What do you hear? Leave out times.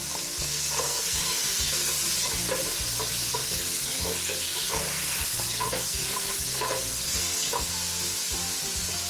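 Diced pork sizzling and frying in hot oil in a kazan with a steady hiss.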